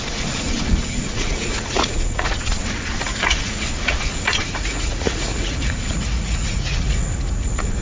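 Steady high-pitched insect trill, with a scattered handful of light clicks and taps over it.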